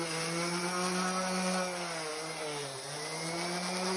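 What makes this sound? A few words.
orbital sander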